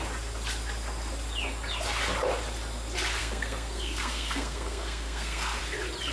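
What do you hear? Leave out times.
Ducks quacking on and off, in many short scattered calls.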